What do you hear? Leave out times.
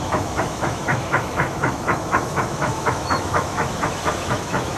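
Norfolk & Western 611, a Class J 4-8-4 steam locomotive, working hard out of sight with its exhaust chuffing in an even rhythm that gradually quickens, over a steady hiss of steam.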